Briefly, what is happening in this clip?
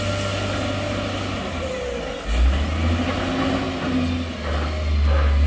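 Heavy diesel earthmoving machine engine running under load, its note rising and falling.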